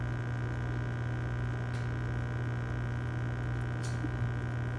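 Steady low hum of running aquarium equipment, with two faint ticks about two and four seconds in.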